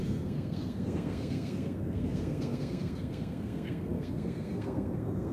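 Thunder rolling in a continuous low rumble during constant cloud-to-cloud lightning, with a few sharp clicks over it, one near the end.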